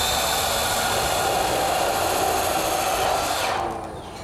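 Cordless drill running steadily as it drives a screw through a light-gauge steel stud into the bottom track, then stops abruptly shortly before the end.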